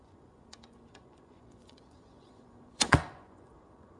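An arrow loosed from a traditional bow about three seconds in: a sudden, loud snap of the bowstring, two strikes in quick succession. A few faint clicks come before it.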